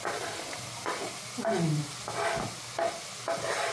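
A spoon stirring leeks and chard stems frying in oil in a pot. It knocks against the pot about six times, each knock with a short ring, over a soft sizzle.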